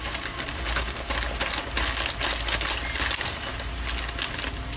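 Mr. Chips corn chips being poured from their bag into a glass bowl: a dense, irregular rattle of many small clicks as the dry chips fall onto each other and the glass.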